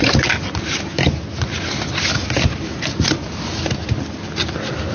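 Pokémon trading cards being slid out of a torn paper packet and handled, with short scattered rustles and clicks of paper and card.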